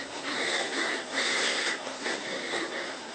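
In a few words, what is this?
footsteps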